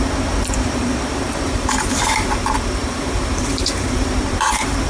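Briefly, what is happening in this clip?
A few light clicks and taps of plastic kitchenware, a plastic spoon scooping and a container being handled.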